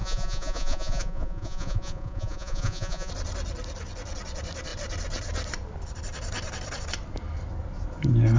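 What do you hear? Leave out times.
Cotton swab rubbed rapidly back and forth along a VGA card's edge-connector contacts, scrubbing off their rough tarnish.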